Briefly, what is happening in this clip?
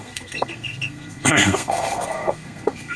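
Newly hatched chicks peeping in short, high repeated calls beside a broody hen on her nest, with soft clucking.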